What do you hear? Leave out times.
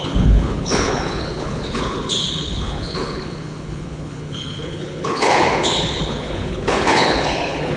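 A squash rally: the ball cracks off rackets and the walls at irregular intervals, each hit ringing briefly in the court, with short squeaks of players' shoes on the wooden floor between the shots.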